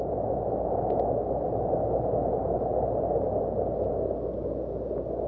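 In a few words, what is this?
sound effect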